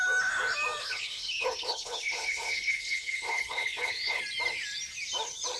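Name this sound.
rooster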